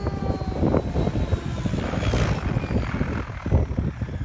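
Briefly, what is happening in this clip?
JR Forza 700 electric RC helicopter's rotor and motor.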